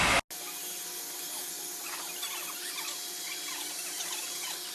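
A hair dryer blowing, cut off abruptly half a second in; then fast-forwarded salon audio at six times speed: a steady high whine under rapid, squeaky chirps.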